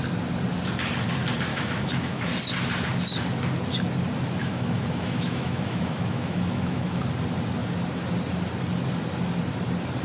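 Colored pencil scratching on paper as it shades, in short back-and-forth strokes, over a steady low hum. A couple of brief sharper ticks about two and a half seconds in.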